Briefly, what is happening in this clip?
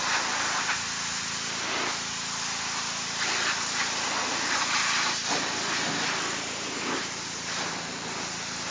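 Pressure washer jet spraying water against the rusty steel body panels of a car, blasting off dirt and rust. It is a steady, loud hiss that shifts a little as the wand moves over the panels, with a steady low hum underneath.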